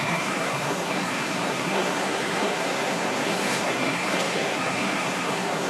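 Steady background noise of a large indoor arena: an even hiss with a low hum, and two faint clicks a little past halfway.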